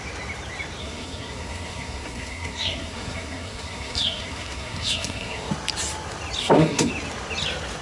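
Steady low outdoor background with a few faint, short bird chirps, and one sharp knock about six and a half seconds in.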